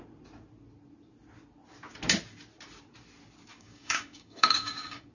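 A few short, sharp knocks and clicks of a plastic milk bottle being picked up and handled on a kitchen counter, with quiet pauses between them.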